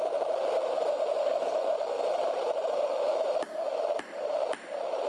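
Gas torch flame running with a steady hiss as it heats steel rods red-hot for forging. In the second half the hiss dips rhythmically, with faint ticks about twice a second.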